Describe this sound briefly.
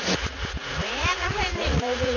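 Human speech played backwards: voices running in reverse as garbled, speech-like babble with abrupt, clipped onsets.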